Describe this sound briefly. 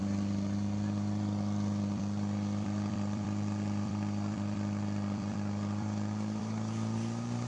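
Portable fire pump's engine running flat out, driving water through the attack hoses to the jets.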